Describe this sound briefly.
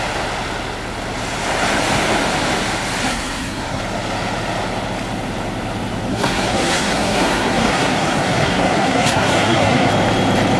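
Surf washing on the shore with wind on the microphone, while an approaching diesel High Speed Train (InterCity 125) grows louder.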